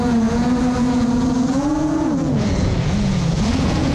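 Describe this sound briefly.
Emax ECO 1700kv brushless motors and propellers of a 7-inch FPV quadcopter whining in flight, the pitch swinging up and down with the throttle.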